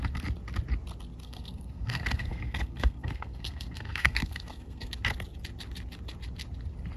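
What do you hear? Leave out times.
A pet dumbo rat gnawing and chewing a whole sweet red pepper: a long, irregular run of small crisp clicks and crunches as its teeth bite into the pepper's skin and flesh.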